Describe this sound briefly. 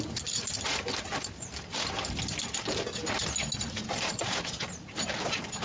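Bath water splashing in a tub as a small child is washed by hand: an irregular patter of small splashes and drips.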